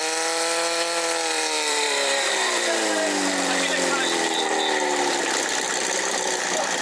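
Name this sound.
fire pump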